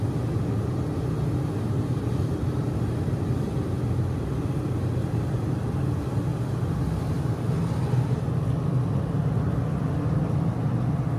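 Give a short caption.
Fire engine's diesel engine running steadily at raised speed to drive its pump, which is supplying a hose line, with a fainter hiss of water spray and steam.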